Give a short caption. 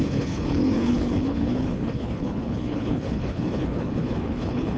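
Dirt bike engine running while the bike rides along a dirt trail, heard from on the bike; its pitch rises and falls with the throttle over a steady low rumble of wind and ground noise.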